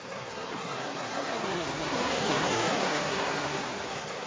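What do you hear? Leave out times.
Sea and wind rushing past a sailing yacht under way.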